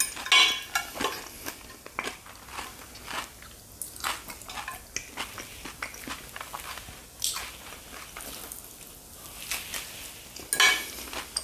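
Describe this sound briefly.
Fork and knife clinking and scraping on a plate, a few sharp clinks standing out, with close chewing of a salad in between.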